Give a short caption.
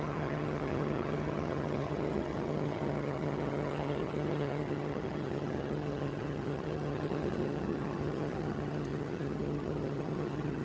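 MTR M-Train electric multiple unit running through a tunnel, heard from inside the car: a steady rumble of wheels on rail with a faint whine that slowly falls in pitch.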